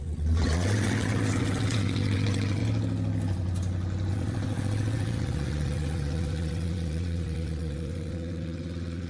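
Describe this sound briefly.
A 5.7 V8 running through open, muffler-deleted true-dual exhaust.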